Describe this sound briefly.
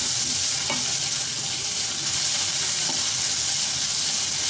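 Sliced onions sizzling steadily in hot oil in a kadai, stirred with a wooden spatula that scrapes and clicks against the pan now and then.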